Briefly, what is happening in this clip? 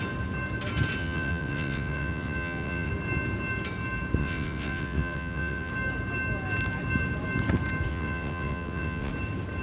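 Double-stack intermodal container train rolling slowly past.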